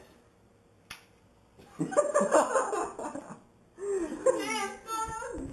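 A few people laughing, with one sharp click from a spring airsoft pistol about half a second in.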